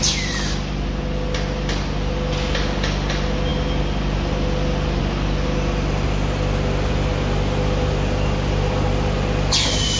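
Kitchen towel roll packing machine running with a steady hum. Twice, once at the start and again about nine and a half seconds in, there is a sharp hiss of air lasting about a second and falling in pitch, typical of its pneumatic cylinders exhausting. A few light clicks come in between.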